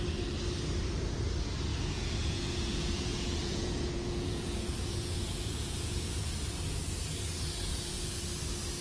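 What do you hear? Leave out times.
Gravity-feed paint spray gun hissing steadily as it lays paint onto a motorcycle fender, over a constant low hum and rumble.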